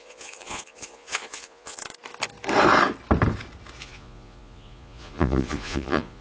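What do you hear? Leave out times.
Metal parts of a Dake arbor press being handled on a steel bench.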